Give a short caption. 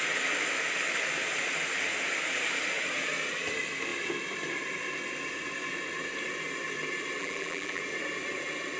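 Tomato masala simmering under a steel lid in a kadhai on a gas stove: a steady bubbling sizzle.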